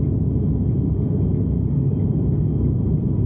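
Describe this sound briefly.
Turboprop airliner's engines and propellers droning, heard from inside the cabin: a steady, dense low rumble with a faint high whine held at an even pitch.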